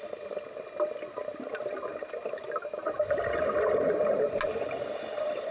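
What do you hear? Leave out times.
Underwater sound of a scuba diver breathing through a regulator.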